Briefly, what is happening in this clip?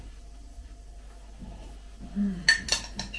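Metal spoon clinking and scraping against a ceramic mug while scooping.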